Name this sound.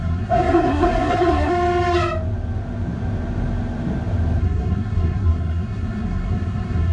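train horn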